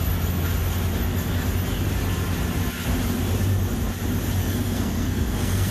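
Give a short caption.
Volvo Penta TMD diesel engines of a Cruisers 4370 express yacht running under way.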